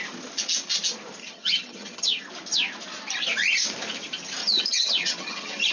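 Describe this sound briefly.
Budgerigars flapping and fluttering their wings as they fly on and off a hand, with scattered sharp clicks and brief chirps.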